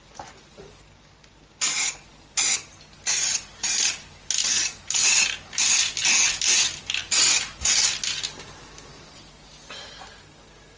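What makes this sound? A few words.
spray can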